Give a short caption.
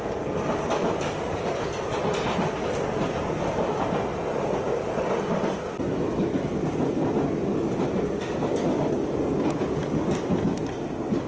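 Ichibata Electric Railway train running at speed, heard from inside the carriage: a steady rumble of wheels on rails with clickety-clack over the rail joints.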